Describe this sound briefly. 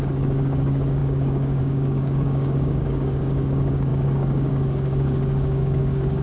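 Robinson R44 Raven II helicopter heard from inside the cabin as it lifts off and climbs away: a steady, loud drone of its six-cylinder Lycoming engine and main rotor.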